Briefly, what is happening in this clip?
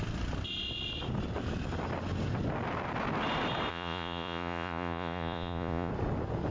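Street traffic in a crowded market lane: vehicle engines running, with several short horn honks.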